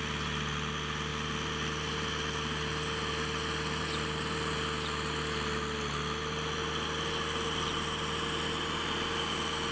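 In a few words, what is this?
tractor engine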